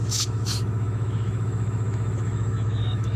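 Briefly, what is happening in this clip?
Marine diesel engine running steadily with a low, even drone.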